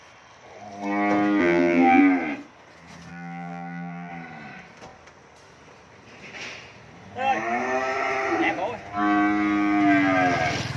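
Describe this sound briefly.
Cattle mooing.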